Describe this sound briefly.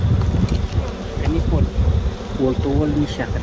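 Honeybees buzzing around open hives, with wind rumbling on the microphone.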